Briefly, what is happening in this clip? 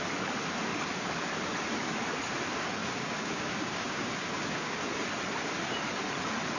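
Small forest stream running steadily over rocks.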